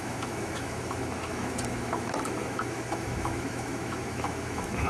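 Wet snow falling: a faint steady hiss with scattered, irregular light ticks, and one sharper tap about two seconds in.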